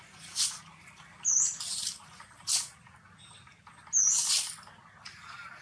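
Long-tailed macaque eating a soft ripe fruit, making short bursts of wet chewing and smacking about every second or two. A bird's short high chirp repeats several times.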